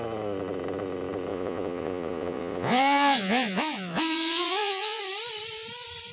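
Kyosho KE25 two-stroke nitro engine in a Kyosho Inferno Neo ST truggy, freshly broken in and tuned, idling steadily. About three seconds in it is blipped hard three times, then held at full throttle, its pitch climbing as the truggy speeds away and the sound fades.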